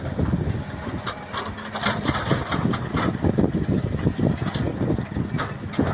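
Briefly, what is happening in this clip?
Doosan DX340LCV excavator's diesel engine running and rising and falling under hydraulic load as it digs and loads, with frequent knocks and clatter of rock dropping into a dump truck's bed.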